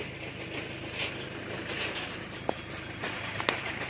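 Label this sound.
tractor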